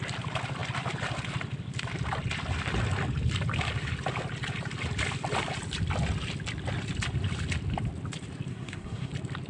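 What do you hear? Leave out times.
Wind rumbling on the microphone.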